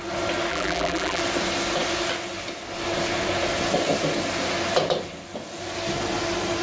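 Fried chicken strips sizzling as they go into hot sauce in a wok over a gas flame. A metal ladle stirs and clinks against the wok a couple of times, over a steady hum.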